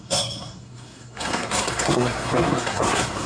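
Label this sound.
plastic packaging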